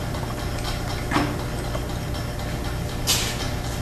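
Hands handling a tensiometer and the handheld tensimeter probe: two short handling noises, a small knock about a second in and a brief brushing noise near the end, over a steady low hum.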